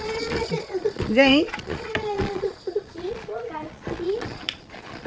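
Young children's voices babbling and calling out without clear words, with a long drawn-out vocal sound early on and a sharp high squeal about a second in.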